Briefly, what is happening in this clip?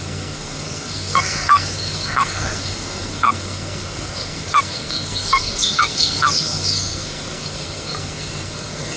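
Common toads calling in the mating season.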